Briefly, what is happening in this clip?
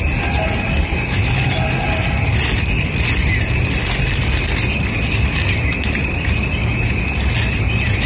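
Plastic wrapping rustling and crinkling as it is handled on a rubber hose.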